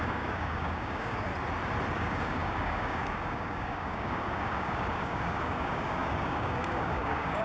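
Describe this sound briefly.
Steady road traffic noise, a continuous rush with no breaks.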